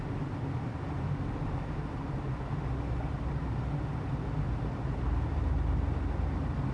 Rte des Bauges, Entrelacs, France - Résonances
Le pont du Montcel au dessus du Sierroz, je place le ZoomH4npro dans un tuyau d'écoulement à sec, qui joue le rôle d'un filtre résonateur passe bande, colorant les bruits de l'eau et du passage des véhiculs.